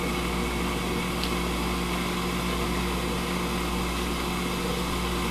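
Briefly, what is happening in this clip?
A steady, even mechanical hum with a few constant low tones, like an electric appliance running.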